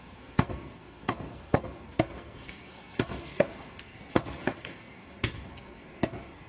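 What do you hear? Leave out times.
Cleaver chopping goat meat and rib bone on a wooden log chopping block.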